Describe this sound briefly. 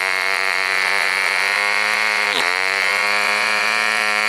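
1948 ED 2cc Competition Special model diesel engine, with a 10x6 propeller, being hand-flicked to start.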